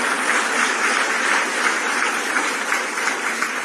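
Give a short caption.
A large audience applauding.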